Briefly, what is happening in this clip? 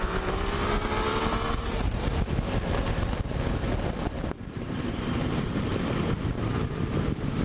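Yamaha FJ-09's 847 cc inline three-cylinder engine pulling away from a standstill.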